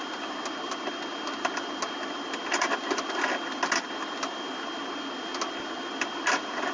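Small metal clicks and rattles of lock-picking tools working a brass padlock clamped in a vise, with a few sharper clicks about two and a half, three and a half and six and a half seconds in, over a steady faint hum.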